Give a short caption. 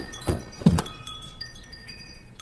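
Metal tube wind chime tinkling, its high notes struck at scattered moments and ringing on over one another.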